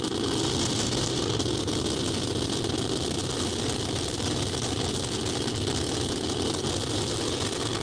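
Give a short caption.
Daytime fireworks.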